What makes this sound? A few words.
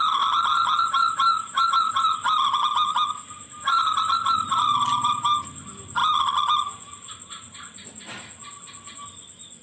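zebra dove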